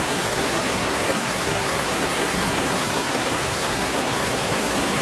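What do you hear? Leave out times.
A steady, unbroken hiss with no bursts or changes in level; no fireworks are going off.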